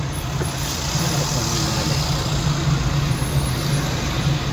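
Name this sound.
car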